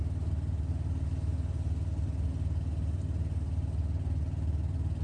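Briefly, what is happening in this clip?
Steady low engine and road rumble of a vehicle driving along a highway, heard from on board.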